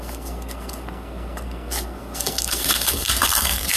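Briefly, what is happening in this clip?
Plastic packaging being handled: a few small clicks.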